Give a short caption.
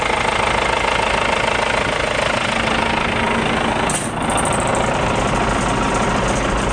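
Cat 926E wheel loader's diesel engine running steadily at idle, with a few sharp clicks.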